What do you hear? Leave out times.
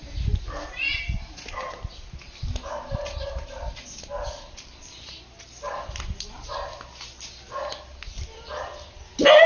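A dog barking over and over.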